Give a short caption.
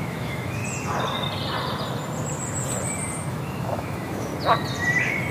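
Outdoor nature ambience of birds chirping and calling, with short frog calls scattered among them, over a steady low background noise. The calls come irregularly, a few at a time.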